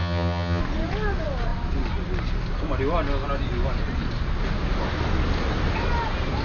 野柳地質公園, Wanli District - Next to the dike
Next to the dike, Sound of the waves, Consumers slope block
Sony PCM D50+ Soundman OKM II
Wanli District, New Taipei City, Taiwan, 25 June